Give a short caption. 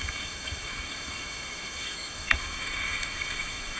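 Bicycle riding on a gravel path, giving steady rolling and rattling noise.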